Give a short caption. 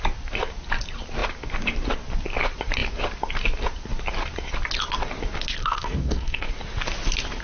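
Close-miked chewing and crunching of chocolate cookies soaked in chocolate milk, a quick, uneven run of crisp crunches.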